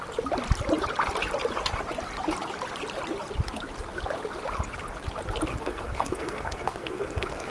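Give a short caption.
Lake water lapping and trickling against rocks at the shore, a busy, irregular patter of small splashes.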